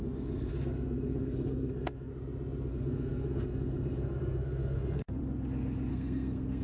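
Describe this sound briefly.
Chrysler 300C's 5.7-litre Hemi V8 idling steadily shortly after a cold start, a loud low drone.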